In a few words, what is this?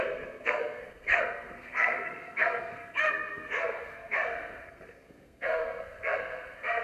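dog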